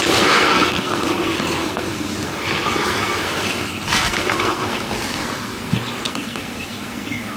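Light rustling and handling noise with a few sharp clicks. Faint bird chirps come in near the end.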